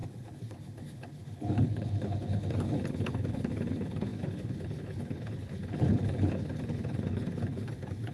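Hitachi SF-160KJS top-loading washing machine's drive motor, V-belt and clutch gearbox running from underneath: a steady low mechanical hum that swells louder about two seconds in and again about six seconds in, with a few light clicks.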